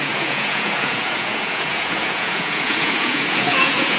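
Lionel toy train running on the layout's track: a steady whirring noise, with faint voices near the end.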